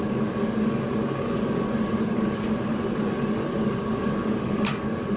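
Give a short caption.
Shop heater running with a steady hum. A few sharp clicks from hand tools working the light fixture's wiring come through over it.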